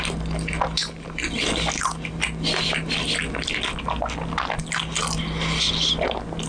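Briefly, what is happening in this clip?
Close-miked wet mouth sounds: lip smacks and tongue clicks in quick irregular succession.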